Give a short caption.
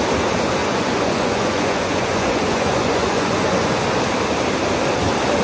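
Flood-swollen mountain stream rushing steadily over rocks.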